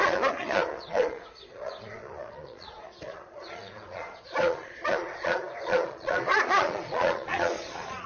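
Muzzled German Shepherd barking aggressively in rapid volleys at a man provoking it in protection training. The barking eases off about one and a half seconds in, then starts again, dense and fast, about four and a half seconds in.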